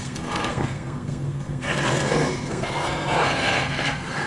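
Hands shifting chunks of hot-smoked pike on a plate: three or four short bouts of dry rubbing and scraping, over a faint steady low hum.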